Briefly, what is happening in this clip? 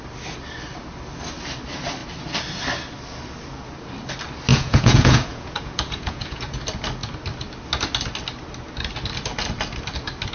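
Typing on a computer keyboard: an irregular run of key clicks and taps.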